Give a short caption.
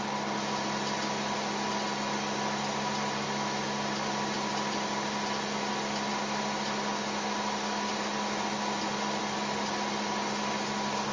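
A small machine running steadily: a constant hum with a steady higher whine over a rushing noise.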